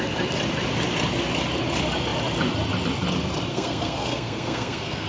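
A Honda HR-V rolling slowly across brick paving, heard from outside the car: a steady low hum of the engine and tyres on the pavers.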